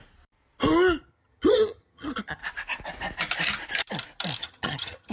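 Wordless vocal sounds: two loud short cries about a second and one and a half seconds in, followed by a quick string of short voiced yelps and grunts.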